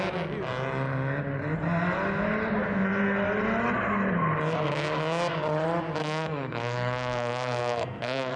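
Car engine revving hard, rising and falling in pitch, as a car spins donuts on the lot; a harsh tyre screech joins in from about halfway through.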